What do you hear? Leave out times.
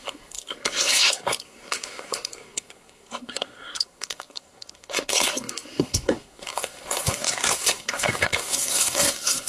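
Plastic wrapping on a 2014-15 Upper Deck Series One hockey hobby box being torn and crinkled, and its foil card packs rustling as they are handled and stacked. The crackling comes in irregular spurts.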